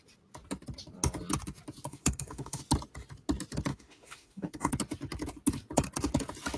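Computer keyboard being typed on: quick, irregular keystroke clicks that begin about half a second in.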